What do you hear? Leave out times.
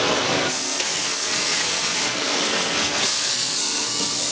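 Automatic saw blade welding machine running: a loud, steady hissing mechanical noise that thins out and comes back several times.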